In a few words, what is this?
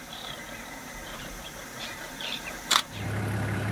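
engine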